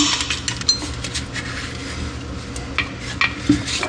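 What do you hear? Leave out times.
Metal tools and bolts clinking and tapping while the brake housing cover on an Oliver 1855 tractor's rear axle is unbolted and pulled off, over a steady low hum. There are scattered sharp clinks.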